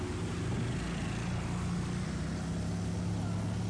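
Small engines of six-wheeled amphibious ATVs running steadily as the machines drive along a muddy trail, with a steady engine hum.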